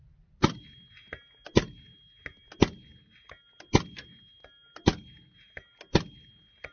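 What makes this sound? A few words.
rifle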